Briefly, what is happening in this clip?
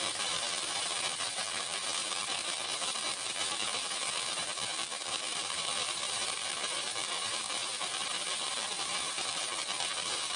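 Flower-pot fountain firework (pookutti) burning, with a loud, steady hiss as it sprays a column of sparks.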